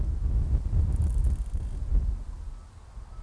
Monarch's Way, Winterbourne, UK - 059 Too much wind, birds, creaking tree, distant construction
Salisbury, UK, 28 February 2017